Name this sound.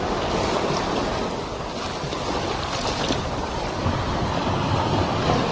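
water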